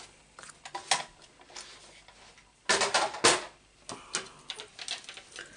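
Sheets of paper and card being handled on a craft table: crisp rustling with light clicks and taps, and a louder rustling flurry about two and a half seconds in.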